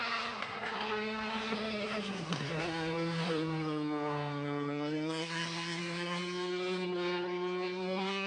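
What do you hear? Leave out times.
Rally cars driven flat out on a gravel stage: engines revving high, the note climbing through the gears and dropping sharply at shifts and lift-offs several times over, with gravel and tyre noise under it.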